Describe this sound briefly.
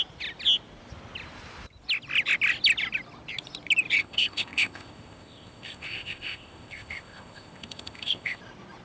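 Birds chirping and calling in repeated bursts of short, high notes.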